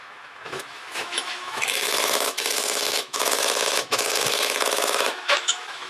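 Rapid metallic clicking, like a ratchet or rattle: a flat metal tool dragged along the teeth of a circular saw blade, in about four quick runs with short breaks between them.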